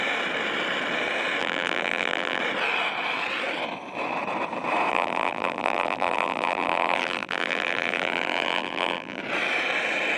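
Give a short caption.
Gas-heated soldering iron's burner hissing steadily while it solders a zinc seam.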